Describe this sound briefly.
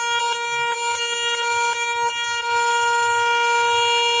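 Tesla coil running at around 200,000 volts: its spark discharge gives a loud, steady buzz at one fixed pitch with many overtones.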